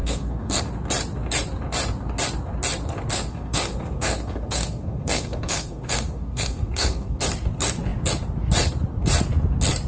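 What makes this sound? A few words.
ratchet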